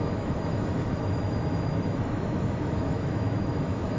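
Steady cabin noise of a Cessna Citation Mustang climbing at climb power just after takeoff: a continuous low rumble of its twin Pratt & Whitney PW615F turbofans and the airflow, with a faint thin high tone above it.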